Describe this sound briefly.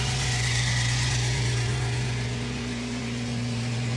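Komatsu PC35MR-2 mini excavator's diesel engine running steadily while the boom, arm and bucket are worked.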